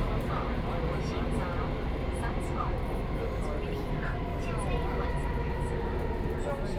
Daan District, Taipei City, Taiwan - in the MRT train